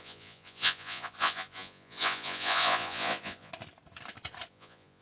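Upper Deck hockey card pack wrapper being torn open and crinkled, with quick clicks and rustles of the cards being handled; the handling noise dies away shortly before the end.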